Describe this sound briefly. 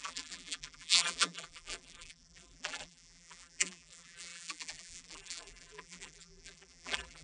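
Bamboo poles knocking and clattering against each other, with scraping and rubbing, as a crosspiece is laid on a bamboo raft and lashed down with cord. The knocks come irregularly, a few of them louder.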